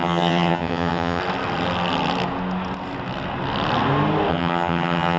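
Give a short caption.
Several small demolition-derby cars' engines running and revving at once, their pitches rising and falling over one another.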